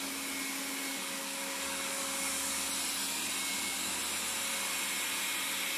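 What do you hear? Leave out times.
Xiaomi robot vacuum cleaners, a Mi Robot Vacuum Mop P and a Mijia 1C, running on a hard laminate floor.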